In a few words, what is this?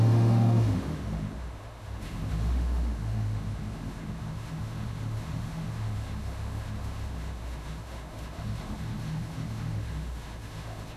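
car engine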